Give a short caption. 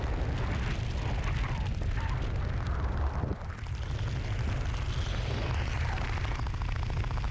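Wind buffeting the action camera's microphone during a parachute canopy flight: a loud, steady rumble with gusty swells.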